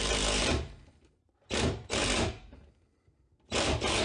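Cordless drill driving a lag screw through a TV wall-mount plate into the wall stud: it runs steadily for the first second, stops, then is given short bursts on the trigger, two and then three, as the screw is snugged down.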